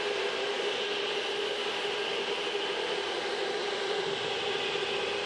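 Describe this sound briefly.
Electric go-karts running on an indoor concrete track: a steady hum under higher motor whines that rise and fall as karts accelerate and pass.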